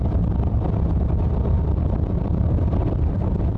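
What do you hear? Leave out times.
Vehicle driving at road speed: a loud, steady rumble of engine, tyre and wind noise.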